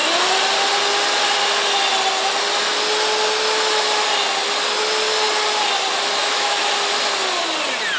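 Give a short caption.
Electric hand drill running a long bit down through a Model T Ford engine's lifter bore into the valve guide, boring the guide into line with the bore.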